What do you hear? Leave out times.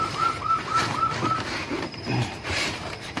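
Cardboard box and styrofoam packing handled as a water pump is worked out of it: sharp clicks and short falling squeaks of foam rubbing on cardboard.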